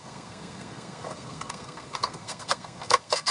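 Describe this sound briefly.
Cordless drill running in short bursts while fastening parts of a tow-behind broadcast spreader, among sharp clicks and clinks of metal parts and tools being handled.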